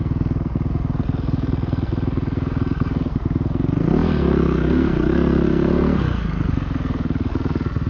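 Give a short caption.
Dirt bike engine running under the rider.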